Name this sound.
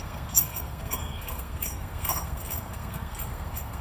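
nut and washer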